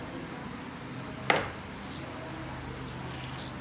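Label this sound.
click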